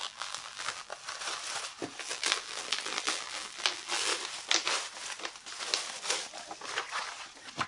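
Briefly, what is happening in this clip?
Clear plastic shrink wrap crinkling and crackling as hands peel it off a packaged rug pad.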